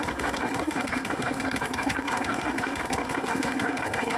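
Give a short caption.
Single-cylinder stationary diesel engine with twin flywheels running steadily with a rapid, even beat, its exhaust blowing into a large balloon.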